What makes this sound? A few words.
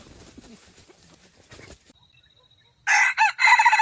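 rooster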